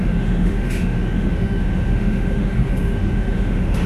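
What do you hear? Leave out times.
Steady low rumble inside a vehicle.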